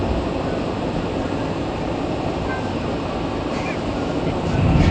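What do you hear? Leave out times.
Road and engine noise inside a van's cabin.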